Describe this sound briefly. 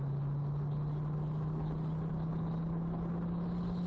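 Car engine heard from inside the cabin: a steady drone that slowly rises in pitch as the car accelerates, over road noise.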